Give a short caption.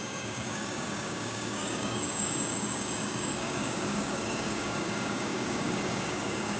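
Schubeler 93mm HST electric ducted fan running up in throttle steps.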